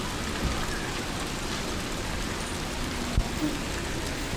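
Steady rushing hiss of background noise, with a single short low thump about three and a half seconds in.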